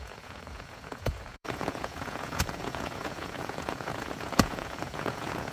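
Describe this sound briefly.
Rain falling, a steady patter with sharp, louder drops striking close by.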